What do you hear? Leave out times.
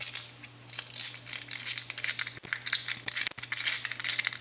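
Small metal carburetor parts clicking and clattering together and against a metal tray as an SU HS4 carburetor's float chamber lid is taken apart by hand and with a small tool.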